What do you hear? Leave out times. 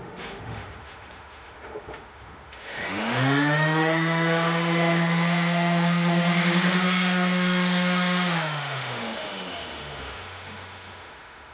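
Corded electric random orbital sander wet-sanding gelcoat with a 2000-grit disc.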